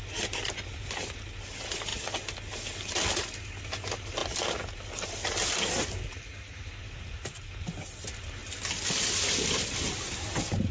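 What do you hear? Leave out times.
Rummaging through cardboard produce boxes and plastic bags in a dumpster: irregular rustles, crinkles, scrapes and knocks.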